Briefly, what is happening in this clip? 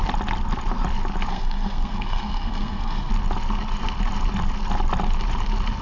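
Bicycle rolling along a gravel track: a steady rumble of tyres on loose stones and wind on the microphone.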